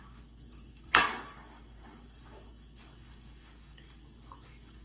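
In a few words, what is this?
bowl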